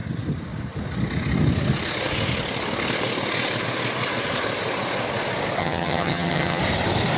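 RENFE class 321 diesel locomotive's engine working as it approaches hauling a freight train, growing louder over the first two seconds and then running steadily.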